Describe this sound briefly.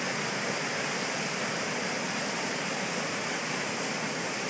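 Big whitewater rapids on a large river, a steady, unbroken rush of water.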